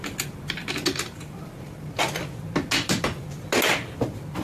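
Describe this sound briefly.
Clicks and metallic clinks of tools and small parts being worked on a 24-volt alternator's brush holder and rectifier. Between them come several short, steady bursts of a tool driving the screws.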